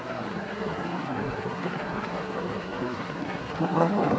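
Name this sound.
thunder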